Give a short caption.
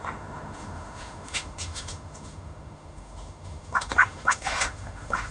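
Mallards feeding on bread close by, with clusters of short quacks and quick pecking sounds.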